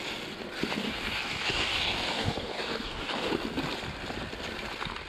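Mountain bike running down a rough trail: the tyres crunch over the ground, and the frame and chain clatter with many sharp knocks. Wind rushes steadily on the microphone.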